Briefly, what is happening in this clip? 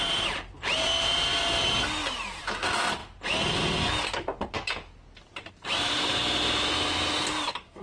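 Ryobi 18-volt cordless drill spinning out bolts in five bursts of a steady whine.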